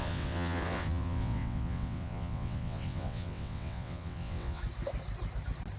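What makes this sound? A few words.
engine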